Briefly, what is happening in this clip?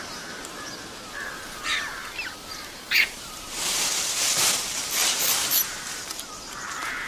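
Steady monsoon rain falling on forest foliage.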